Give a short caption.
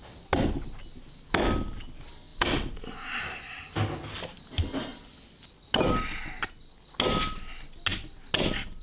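Cleaver chopping a rack of spare ribs into pieces on a chopping board.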